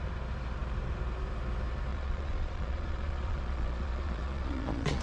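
Diesel engine of a wheel loader with pallet forks running steadily as the machine moves up close. About four and a half seconds in there is a single sharp clank.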